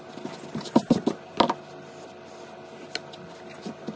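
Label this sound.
pencil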